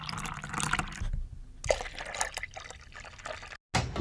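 Liquid pouring and dripping, with irregular splashes. It pauses for about half a second early on and is cut off just before the end.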